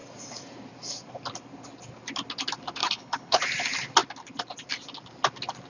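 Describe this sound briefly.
Typing on a computer keyboard: faint, irregular keystrokes in quick runs.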